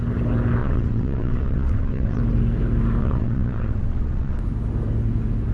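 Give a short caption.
An engine drone: a steady, loud, low hum of a motor running at an even speed.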